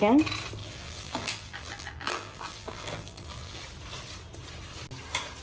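Soaked leftover rice being squeezed and mixed by hand with sambar powder and salt: soft, irregular squishing with a few short clicks.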